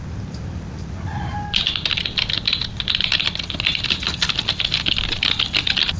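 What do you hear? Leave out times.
A Toyota Avanza crankshaft being scrubbed and scraped by hand with a small tool.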